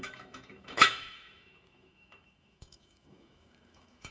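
Metal hardware and a hose clamp clinking against a steel frame rail, with one sharp ringing clang about a second in, then a few faint clicks.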